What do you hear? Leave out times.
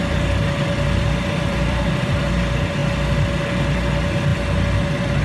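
Electric air blower keeping an inflatable bounce house inflated, running with a steady hum and a constant mid-pitched whine over a low rumble.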